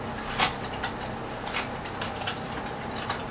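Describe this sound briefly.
Handling noises while unboxing.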